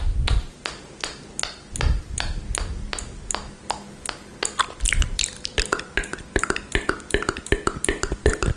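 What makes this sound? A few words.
clicking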